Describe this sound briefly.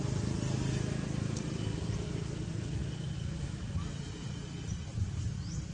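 Outdoor ambience: a steady low drone, with a few faint, short, high chirps scattered through it.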